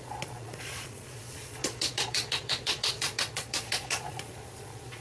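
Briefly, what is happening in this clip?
Hands patting skincare cream onto the face: light slaps in runs.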